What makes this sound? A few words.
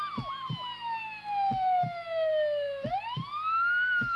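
siren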